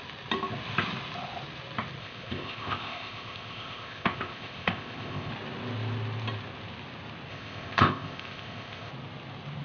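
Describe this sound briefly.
Okra frying with a steady sizzle in an aluminium saucepan while a wooden spatula stirs it. The spatula knocks against the pot many times.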